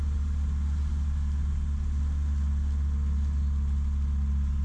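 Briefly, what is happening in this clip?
JAC truck's engine running steadily while under way, a deep, even drone with no change in speed.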